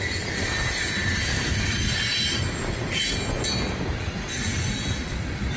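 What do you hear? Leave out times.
Freight train of tank cars rolling past, wheels on the rails giving a steady low rumble.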